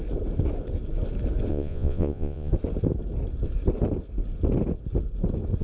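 Wind buffeting a GoPro 4's microphone as a track bike is ridden fast: a loud, irregular low rumble that surges and dips.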